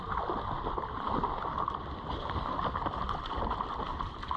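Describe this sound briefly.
Small river running steadily over the bank.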